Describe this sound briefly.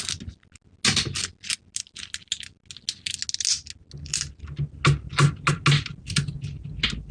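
Scattered sharp clicks and taps of small screws and plastic model parts being handled as a circuit board is screwed into a plastic hull.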